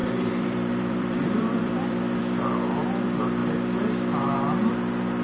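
Steady electrical hum with a stack of overtones from a running microwave oven's high-voltage circuit.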